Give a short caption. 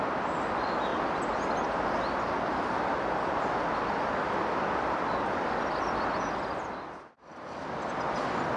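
Steady roar of road traffic from a nearby motorway, with faint bird chirps now and then.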